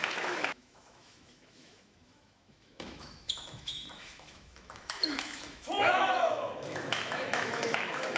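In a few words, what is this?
table tennis ball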